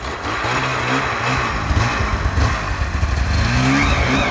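Arctic Cat Alpha One snowmobile's two-stroke engine revving, its pitch rising and falling with the throttle as the sled pulls away through deep snow.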